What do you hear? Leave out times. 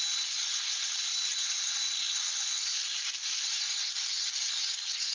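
A few light metal clinks and knocks.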